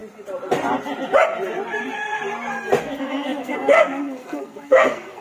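A dog barking about four times, short barks roughly a second apart starting about one and a half seconds in, over faint voices.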